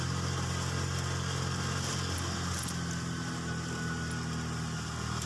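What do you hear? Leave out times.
A vehicle's engine running as it drives slowly, heard from inside the vehicle: a steady low drone whose pitch steps up and down several times as it speeds up and eases off.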